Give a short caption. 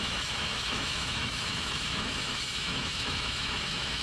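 An engine runs with a steady hum.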